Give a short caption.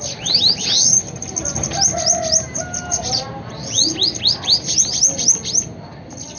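Caged bananaquits singing during a warm-up between rival birds.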